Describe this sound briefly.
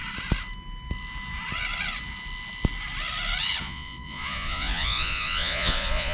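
Micro-scale RC crawler's small electric motor and gears whining as it crawls over rock, the pitch rising and falling with the throttle.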